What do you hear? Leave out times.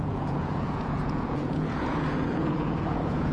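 Road traffic on a city street.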